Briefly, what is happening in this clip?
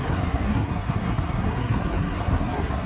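Wind rushing over an action camera's microphone on a road bike descending at about 40 km/h, a dense rumbling noise that stays fairly even.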